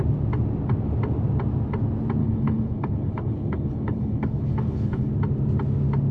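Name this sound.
truck indicator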